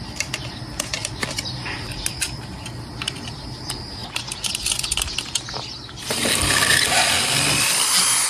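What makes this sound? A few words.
power drill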